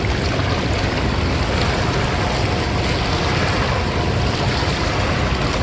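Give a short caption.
Steady rushing of choppy river water along a rocky bank, mixed with wind on the microphone.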